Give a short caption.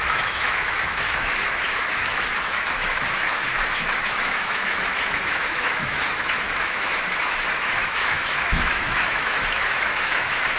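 Theatre audience applauding steadily in curtain-call applause.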